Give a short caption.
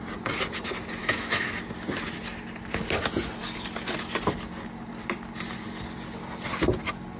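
Paper and card being handled on a craft table: scattered scrapes, rustles and light taps, over a faint steady hum.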